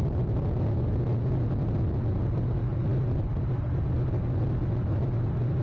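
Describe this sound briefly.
Steady low rumbling noise with no distinct calls or knocks.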